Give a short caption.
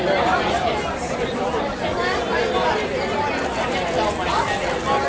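Several people talking at once on the street, their voices overlapping into an unintelligible chatter.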